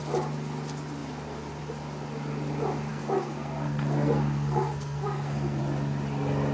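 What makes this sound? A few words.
animal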